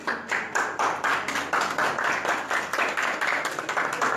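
A small group of people clapping, one pair of hands close and loud. It starts suddenly and keeps up as a fast, uneven run of claps.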